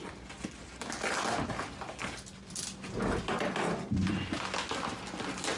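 A yellow padded paper mailer being handled and opened: short bouts of paper rustling and crinkling, with a few light knocks, several times over.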